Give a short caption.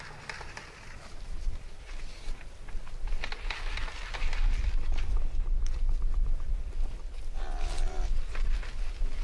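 Wind buffeting the microphone, with a constant low rumble.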